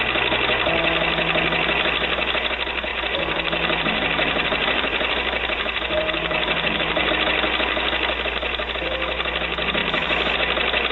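1870 Florence Fancy Leg treadle sewing machine stitching steadily, with its tuck creaser attachment fitted: a fast, even mechanical clatter of the needle and feed.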